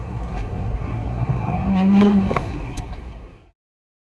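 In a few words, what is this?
car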